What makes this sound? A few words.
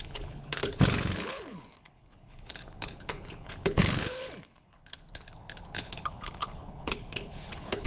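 impact wrench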